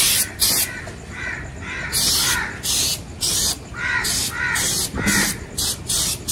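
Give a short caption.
Hand-held sprayer squirting foaming cleaner over a car's engine bay.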